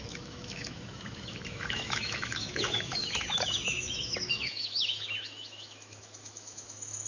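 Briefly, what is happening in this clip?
Birds chirping and calling again and again in short, falling phrases, with brief high trills. Faint wet scraping and tapping sounds come from wet cement being packed by hand.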